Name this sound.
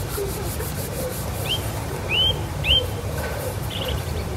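bird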